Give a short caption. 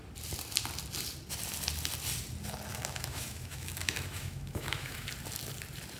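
Hands squeezing and kneading fluffy slime mixed with foam beads and sequins.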